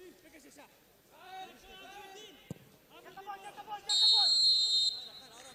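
Referee's whistle blowing for full time: one loud, steady blast about a second long, a little past the middle, over faint shouting voices from the pitch.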